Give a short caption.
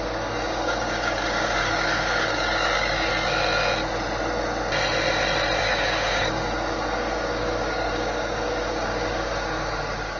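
Bench grinder running steadily while a small steel pin is pressed against its wheel to grind a flat on one edge, in four short grinding passes.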